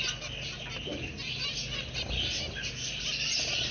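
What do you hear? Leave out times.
An aviary flock of zebra finches chattering, many short nasal calls overlapping without a break, with wing flutters as birds hop and fly between perches.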